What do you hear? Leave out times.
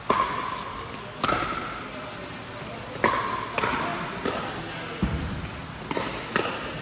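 Pickleball paddles hitting a plastic ball in a rally.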